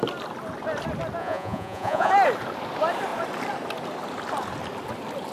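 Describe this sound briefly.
Water sloshing and splashing around a small paddled boat moving through small waves.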